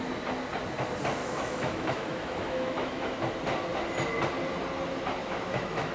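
Kintetsu electric train moving along the station platform: a quick, irregular run of clicks from the wheels over the rail joints, over a held humming tone from the running gear.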